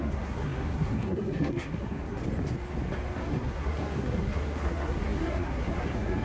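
Small passenger ferry's engine idling at the quay: a steady low rumble with a constant hum, and a few light clicks about one and a half seconds in.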